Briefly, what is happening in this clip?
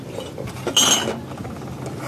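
Dishes and utensils clinking and knocking: three separate knocks.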